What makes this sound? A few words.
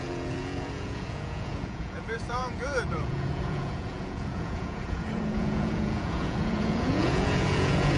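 car engine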